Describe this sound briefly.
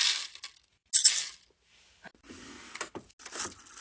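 Hard wax beads being scooped and poured, small hard pellets rattling onto each other and into a metal wax-warmer pot.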